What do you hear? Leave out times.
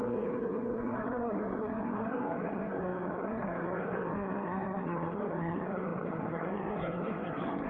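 Bell 412 twin-turbine helicopter flying low overhead.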